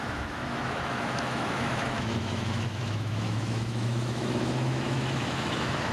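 Street traffic with a car engine running close by: a steady low engine drone over road noise, swelling in the middle and easing off about five seconds in.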